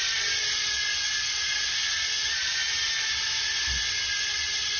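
Micro quadcopter's four small motors and propellers whining steadily as it hovers, the battery nearly spent just before it lands on its own.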